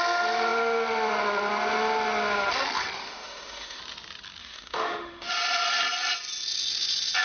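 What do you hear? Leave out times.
Power drill and die grinder working on a cast aluminum wheel to open up and grind out a crack.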